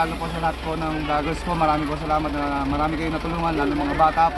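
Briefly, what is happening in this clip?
A man talking, over a steady low rumble.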